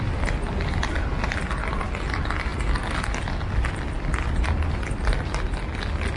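Rainy city street ambience: a steady wash of noise with frequent small taps, from rain and footsteps on wet pavement.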